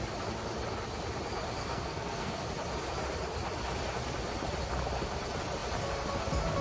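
Motorboat under way: its engine running steadily under a broad rush of water and wind noise.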